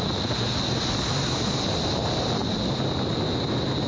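Indoor skydiving wind tunnel airflow rushing steadily up through the flight chamber and buffeting the microphone, with a steady high whine over it.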